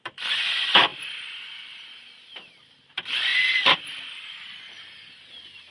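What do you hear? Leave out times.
Corded electric drill run in five short bursts, each time its motor whine falling away as it spins down after the trigger is released. A few small clicks fall between the bursts.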